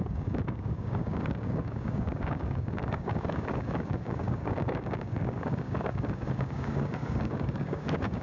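Wind buffeting the microphone of a camera mounted on a moving motorcycle, over the steady drone of the bike's engine at cruising speed.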